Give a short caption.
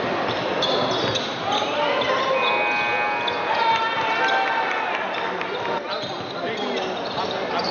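Basketball dribbled on a hardwood gym floor during play.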